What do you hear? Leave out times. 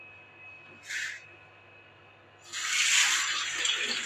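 Stainless-steel colander clinking and knocking against the sink and dishes as it is handled.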